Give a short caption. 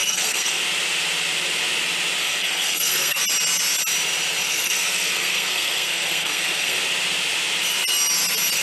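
Bench-mounted circular saw (table saw) running steadily while a board held on end is pushed across the blade in repeated passes, cutting the slot of a halved joint.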